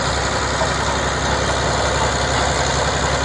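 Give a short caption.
Crawler bulldozer's diesel engine running steadily as the machine pushes soil with its blade, with a few sharp knocks now and then.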